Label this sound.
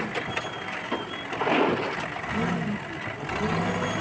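tractor engine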